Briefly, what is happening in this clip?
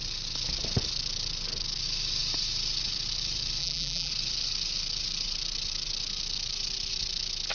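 Western diamondback rattlesnake rattling its tail in a steady, unbroken high buzz, the defensive warning of a coiled snake.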